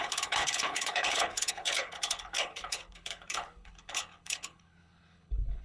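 Metal ratchet buckle of a tie-down strap clicking and clattering as it is worked by hand: a rapid run of clicks, then single clicks a couple of times a second that stop a little before the end. A low thump follows near the end.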